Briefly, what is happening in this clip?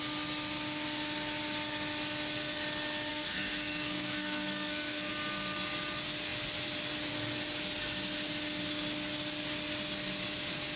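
Doosan DVF 6500 five-axis machining center finish-milling with a 1/2-inch Kennametal three-flute ball-nose end mill at 18,000 rpm: a steady hiss over a steady high spindle hum.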